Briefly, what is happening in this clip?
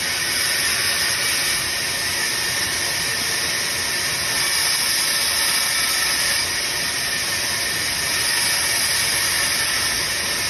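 Band saw running and cutting a wooden cricket bat blank: a steady hiss that swells louder several times.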